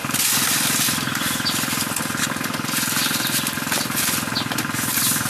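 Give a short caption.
Cucumber plants being handled: leaves rustling, with sharp clicks and snaps as fruit is picked, over a steady low hum.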